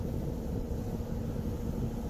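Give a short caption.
Small diesel shunting locomotive running with a steady engine hum and low rumble as it creeps along the depot tracks.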